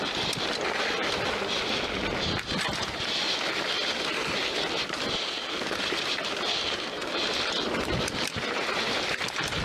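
Scott Voltage FR 730 downhill mountain bike descending a dirt trail at speed. The tyres roll over dirt and stones, and the bike clatters with many small knocks over the bumps, over a steady rush of wind on the microphone.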